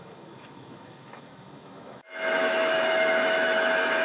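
A faint steady hiss, then a little over two seconds in, after an abrupt break, a much louder steady whine with several held tones: the Prototrak DPM3 CNC mill's spindle turning an end mill that is cutting a power slot into a cast-iron flathead Ford engine block.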